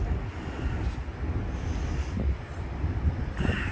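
Wind rumbling and buffeting on the microphone outdoors, an irregular low rumble with faint background hiss.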